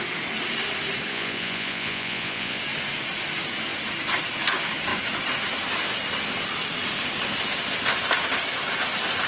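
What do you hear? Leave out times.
Several battery-powered Plarail toy Shinkansen trains running on blue plastic track: a steady whirring and rattling of small motors and wheels on the plastic rails.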